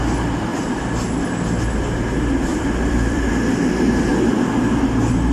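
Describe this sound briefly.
East Midlands Railway Class 222 Meridian diesel multiple unit running slowly past into the platform: a steady rumble of its underfloor diesel engines and wheels.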